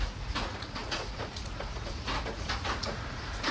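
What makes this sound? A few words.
cat eating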